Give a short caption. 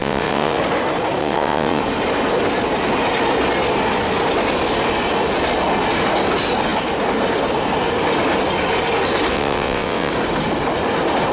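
Covered hopper cars of a long freight train rolling past at a steady speed, steel wheels clacking over the rail joints, with the crossing's mechanical bell ringing over the rumble.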